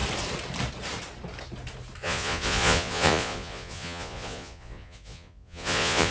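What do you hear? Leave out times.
Clear plastic bag crinkling and rustling as skeins of yarn are pulled out of it, in three stretches with short breaks.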